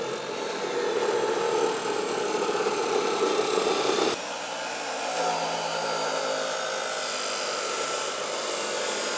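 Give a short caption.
Road and engine rumble inside a pickup's cab while driving.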